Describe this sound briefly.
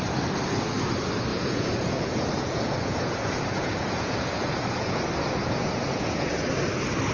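Mountain stream cascading over boulders: a steady, loud rush of white water.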